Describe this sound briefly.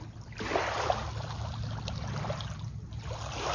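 Water splashing and lapping in irregular bursts.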